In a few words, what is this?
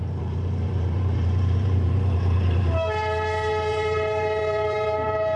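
freight train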